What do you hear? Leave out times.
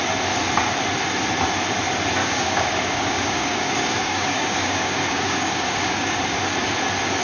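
Steady machine hum in a workshop with a faint constant whine, and a few light knocks of metal being handled.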